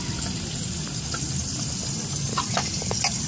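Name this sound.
peeling taro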